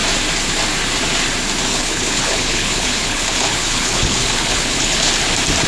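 Automatic tunnel car wash running: big spinning brush strips slapping across a car's body amid water spray, a steady wet hiss. There is one low thump about four seconds in.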